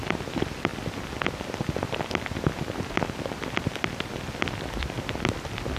Sirutėnai, Lithuania, melting snow
Noises of the melting snow in the sun. Contact microphones.
Utenos apskritis, Lietuva, 14 March 2022, 17:10